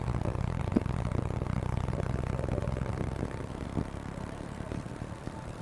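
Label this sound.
laser machine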